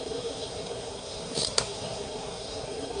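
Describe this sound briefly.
A few faint, light metallic clicks of a feeler gauge and hand tools being handled while setting the rocker valve clearances on a Ford pre-Crossflow engine, over a steady hum.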